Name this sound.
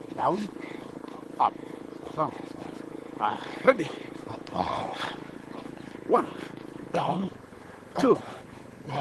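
human voice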